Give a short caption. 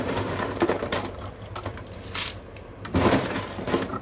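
Dried chips frying in hot oil in a steel kadhai, with a steady sizzle full of small crackles.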